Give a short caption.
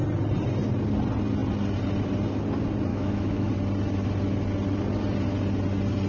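XCMG XE215C hydraulic excavator's diesel engine running steadily with its hydraulics working while the machine swings its boom and upper structure around.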